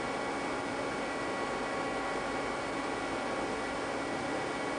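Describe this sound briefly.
Steady machine-shop hum from a powered-up Mazak CNC lathe standing idle: an even hiss with several steady tones, no cutting heard.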